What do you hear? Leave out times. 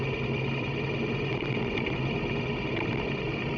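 Motorcycle engine running under way, heard from on board.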